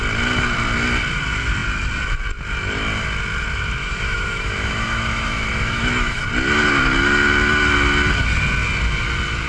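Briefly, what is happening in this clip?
Single-cylinder dual-sport motorcycle engine running under way, its note rising and falling again and again as the throttle is opened and closed.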